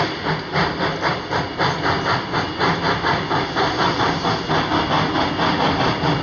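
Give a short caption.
Steam locomotive working as it approaches, its exhaust chuffing in an even rhythm that grows steadily louder.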